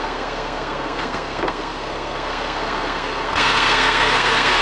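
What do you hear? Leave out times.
Kenworth truck's diesel engine running steadily.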